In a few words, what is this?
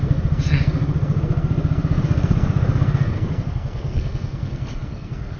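motorcycle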